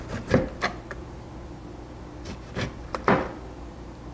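Chef's knife slicing a lemon into thin rounds, the blade tapping down on the cutting board a few times at uneven intervals, with the sharpest taps about half a second in and just after three seconds.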